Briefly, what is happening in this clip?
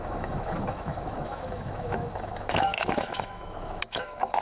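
Off-road vehicle driving slowly through dense reeds: a steady low engine and tyre rumble.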